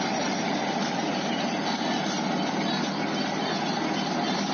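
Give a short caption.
Deutz-Fahr Agrolux 75 tractor's diesel engine running steadily under load, driving a rear-mounted rotavator as it tills the soil.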